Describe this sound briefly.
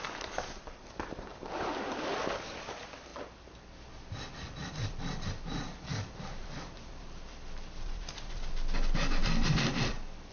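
Baking parchment paper rustling and crinkling in irregular bursts as it is handled and peeled off the underside of a baked sponge cake sheet.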